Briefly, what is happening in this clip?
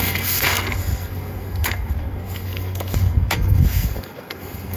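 Hands unpacking food and drinks onto a small folding table: packaging rustling and a run of light clicks and knocks as items are handled and set down.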